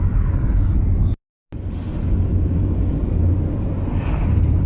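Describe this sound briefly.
Steady road and engine rumble heard from inside a moving car.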